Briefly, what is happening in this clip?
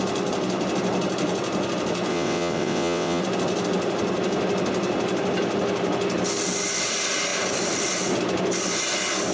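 Wood lathe spinning a spindle blank while a gouge cuts into it: a steady rasping scrape of the tool on the wood over the lathe's motor hum.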